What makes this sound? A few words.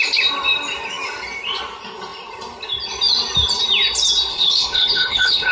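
bird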